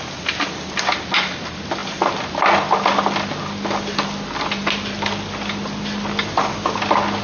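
Silicone spatula pushing and tapping caramel-coated popcorn across a silicone mat in a baking tray: irregular light clicks and clatter of the hard, coated popcorn, with the loudest knock about two and a half seconds in.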